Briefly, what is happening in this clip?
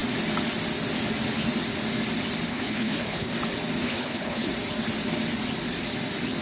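Steady, shrill chorus of cicadas.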